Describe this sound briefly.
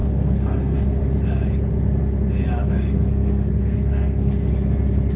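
Steady rumble and drone inside the passenger saloon of a moving Class 170 Turbostar diesel multiple unit, from its underfloor diesel engine and the wheels running on the rails.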